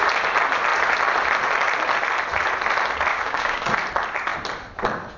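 Audience applauding, many hands clapping together. The clapping is dense at first, thins out about three and a half seconds in and stops about four and a half seconds in.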